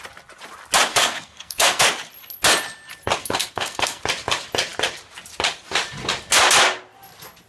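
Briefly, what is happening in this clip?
Semi-automatic pistol fire in rapid strings of shots with short pauses, steel targets clanging when hit. Later the shots come more sparsely over a low rumble.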